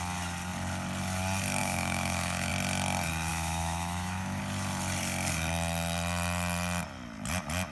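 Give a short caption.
Petrol brush cutter engine running at high speed while cutting grass, its pitch wavering up and down with the throttle and the load.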